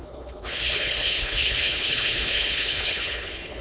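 Smoke machine firing a burst of fog: a loud hiss that starts suddenly about half a second in, holds for nearly three seconds and then tails off.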